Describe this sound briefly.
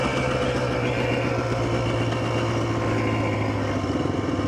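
Quad bike engine running steadily at low revs.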